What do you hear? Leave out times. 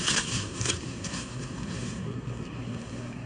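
Plastic bubble-wrap packaging crinkling and tearing as it is pulled off a small tube by hand.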